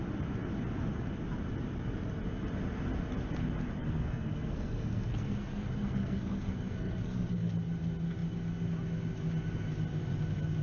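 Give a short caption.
Cabin noise of a Boeing 737-700 slowing on the runway after landing: a steady low rumble of engines and wheels.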